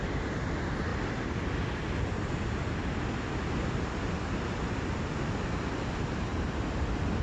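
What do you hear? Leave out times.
Elk Falls waterfall: a steady, loud rush of falling water.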